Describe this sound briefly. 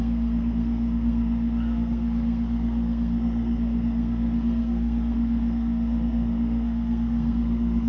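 A steady low mechanical or electrical hum with one strong tone.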